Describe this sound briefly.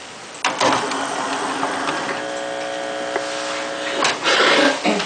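Sony CDP-C345 five-disc carousel CD changer opening its tray.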